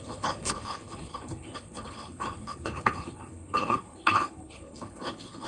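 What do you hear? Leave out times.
Pestle grinding shallots and garlic into a paste in a cobek mortar: irregular scraping, tapping and knocking of pestle against mortar.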